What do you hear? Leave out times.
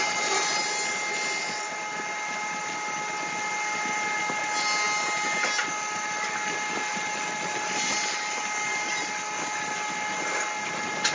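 Wood lathe running with a steady whine while a flat scraper held on the tool rest scrapes the spinning wooden vase with a steady hiss.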